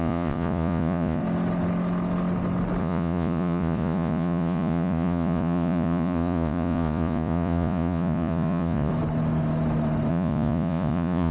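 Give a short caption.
Honda CB190R motorcycle's single-cylinder engine running at a steady cruise.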